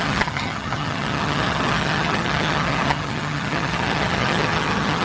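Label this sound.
wok spatula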